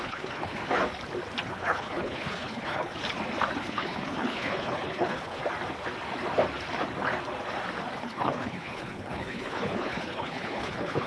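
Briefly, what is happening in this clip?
Water rushing and splashing irregularly against the hull of a Finn dinghy under sail, with wind buffeting the microphone.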